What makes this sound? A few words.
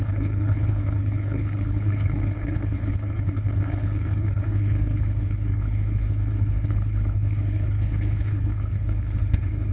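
snow blower engine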